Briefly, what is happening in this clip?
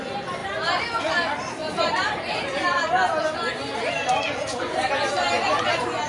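Chatter of several people talking at once, with no single clear voice.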